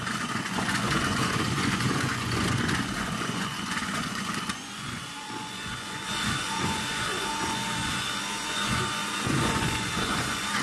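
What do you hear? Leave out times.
Electric hand mixer running steadily, its beaters whirring through butter and icing sugar as they are creamed into buttercream frosting.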